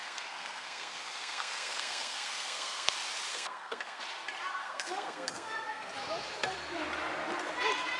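Outdoor playground ambience. A steady hiss runs for the first half and cuts off abruptly. Faint distant voices and a few light taps follow.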